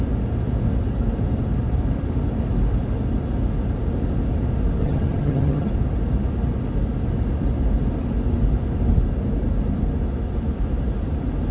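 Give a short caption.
Steady rumble of a car driving at a constant speed on a paved road, engine and tyre noise heard from inside the cabin.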